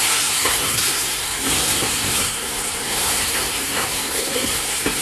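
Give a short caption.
Dried kachki fish frying in oil with onions and green chillies in a metal pan, sizzling as a wooden spatula stirs and scrapes it, with scattered clicks of the spatula against the pan.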